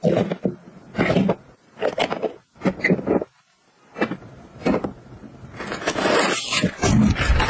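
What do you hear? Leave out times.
Hands handling small plastic and leather organizers: a run of clicks, taps and scrapes as cases and lids are opened, folded and set down.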